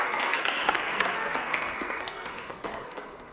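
A group of people applauding, with separate hand claps audible, fading away toward the end.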